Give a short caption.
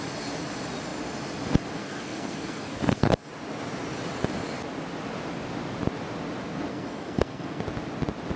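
Steady rushing noise of breaking ocean surf.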